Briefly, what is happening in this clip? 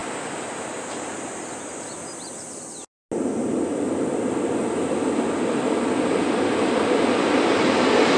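E6 series Shinkansen passing at speed.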